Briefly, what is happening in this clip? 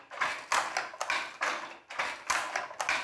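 Wooden fly-shuttle handloom being worked.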